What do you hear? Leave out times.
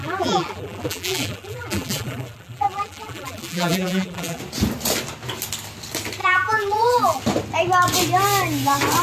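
Young children's voices chattering and calling out while playing, with a few sharp clicks in between.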